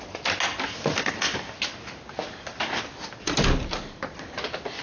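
Footsteps and small knocks and handling sounds in a hallway, then a heavy door thudding shut about three and a half seconds in.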